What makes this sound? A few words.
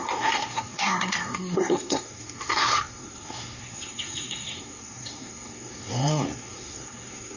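pot lid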